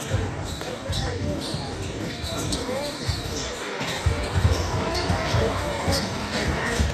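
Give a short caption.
Many voices chattering in a school gymnasium, with sneakers squeaking on the hardwood court and a few thuds of a basketball bouncing.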